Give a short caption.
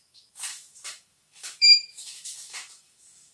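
CNY E900 embroidery machine's control panel giving short, single-pitched beeps as its keys are pressed, about eight in all with irregular gaps. Taps, clicks and rustles come in between.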